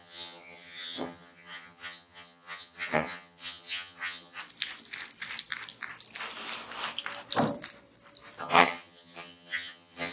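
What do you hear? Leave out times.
Wet squishing and smacking of a watermelon slice and oiled hands rubbed over skin coated in fruit pulp, in irregular strokes.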